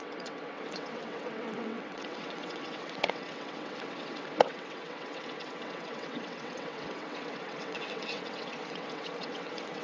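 Yabby patties shallow-frying in a pot of oil: a steady bubbling sizzle, with two sharp clicks about a third of the way through and just before halfway.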